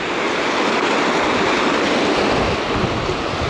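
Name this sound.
surf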